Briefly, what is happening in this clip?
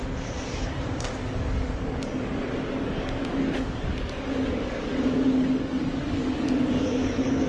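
Wind noise and city traffic heard from a moving bicycle.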